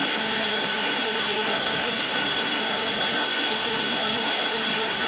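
EMotorWerks SmartCharge-12000 EV charger running at full load, about 30 amps at 332 volts (10 kW): a steady whirring noise with several steady high tones, unchanging throughout.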